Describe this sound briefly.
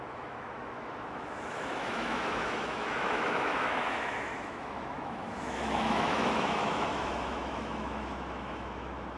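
A train rolling past on the track, its wheels clacking over the rail joints.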